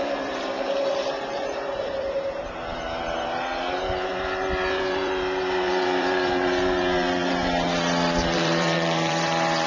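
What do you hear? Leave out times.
Engine of a SeaGull Decathlon radio-controlled model airplane opening up for takeoff and running hard in flight.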